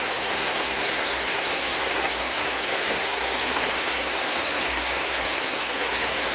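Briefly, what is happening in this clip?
Shallow river running fast over rocks and stones in a riffle: a steady, even rush of water.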